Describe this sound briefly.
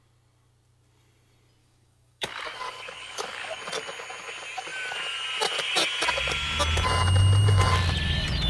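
Near-quiet room tone.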